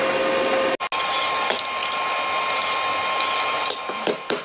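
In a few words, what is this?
hammer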